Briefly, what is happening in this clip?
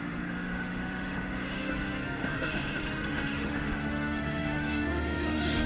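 A vehicle engine running under way.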